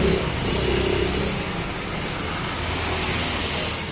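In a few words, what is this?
vehicle engine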